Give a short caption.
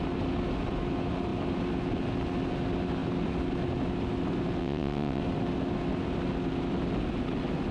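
Motorcycle engine running at a steady, unchanging pitch while cruising at highway speed, with wind rushing over the microphone.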